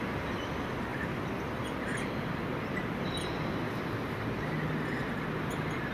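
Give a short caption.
Steady street background noise with traffic.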